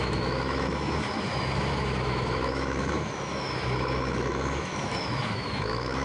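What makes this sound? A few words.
truck engine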